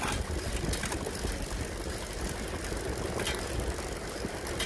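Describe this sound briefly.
Riding noise from a camera carried on a moving bicycle: a steady low rumble of wind and tyres on the pavement, with a few sharp knocks.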